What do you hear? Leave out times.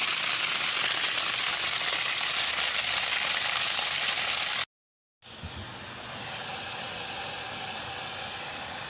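A 1 hp Goulds submersible well pump discharging a high-pressure jet of water from the pipe on top of the well casing: a loud, steady hissing rush.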